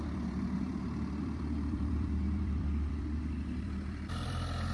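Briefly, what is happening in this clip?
Diesel tractor engines running, the sound changing abruptly at several cuts. Early on a John Deere 5036 D loader is working.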